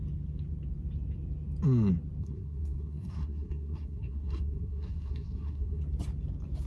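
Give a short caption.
Close-up chewing and biting of fried mozzarella cheese sticks, with small soft crunches, over a steady low hum in a car cabin.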